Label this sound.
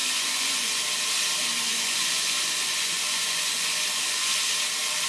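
background noise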